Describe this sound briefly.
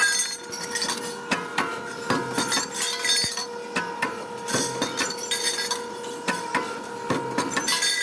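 Metal clanking and clinking over a steady machine hum from a metal-forming press.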